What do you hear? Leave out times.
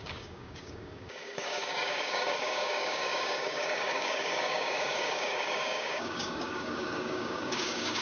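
A gas torch's flame blowing into a coal forge makes a loud, steady hiss.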